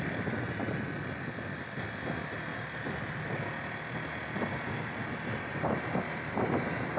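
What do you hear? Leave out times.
A vehicle travelling along a road with its engine running, and wind gusting irregularly across the microphone.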